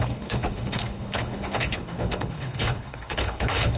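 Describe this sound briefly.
A key and new ignition lock cylinder being worked into the dash.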